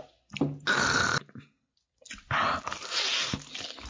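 Close-miked eating sounds: a short, loud breathy exhale about half a second in, then about two seconds of biting and chewing into a fried chicken drumstick.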